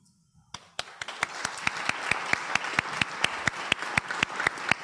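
Audience applauding, starting about a second in after a near-quiet moment. A dense wash of many hands clapping, with one person's sharp claps close to the microphone standing out in a regular run of about four to five a second.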